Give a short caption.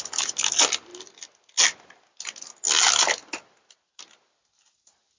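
Foil Pokémon booster pack wrapper crinkling and tearing as it is opened by hand, in a run of rustling bursts.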